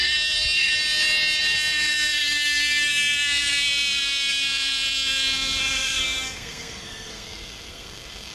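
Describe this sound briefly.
Cox TD .049 glow engine on a small radio-controlled model plane buzzing overhead with a high-pitched whine, its pitch sagging slowly.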